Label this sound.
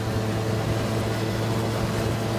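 ATV engine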